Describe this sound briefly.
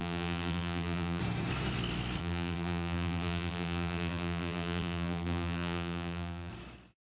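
Farm machinery running steadily.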